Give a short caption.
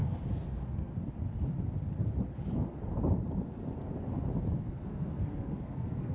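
Wind buffeting the microphone at the riverside: a loud, uneven low rumble that swells and eases.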